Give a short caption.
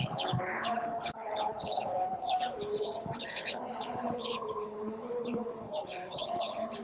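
Small birds chirping over and over, over a steady, slowly wavering droning tone.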